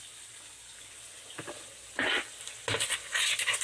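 A few sharp knocks and crackly rustles as a large onion and a kitchen knife are brought to and set down on a wooden cutting board, over the faint sizzle of potatoes frying in a pan.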